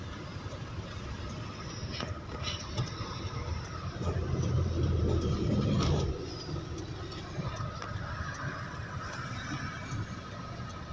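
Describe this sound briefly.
Tractor-trailer cab noise in slow stop-and-go traffic: the truck's engine running with road rumble.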